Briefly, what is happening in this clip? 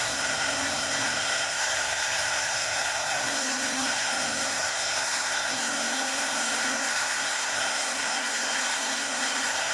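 CNC router spindle running steadily with a high-pitched whine, its V-shaped engraving bit cutting into a wooden board.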